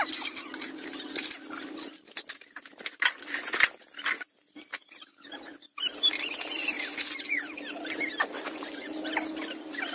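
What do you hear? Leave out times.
Squeaking and clinking from a hand-worked tripod well-drilling rig as the rope is hauled over its pulley to lift and drop the drilling tool in the pipe. A steady low hum runs underneath.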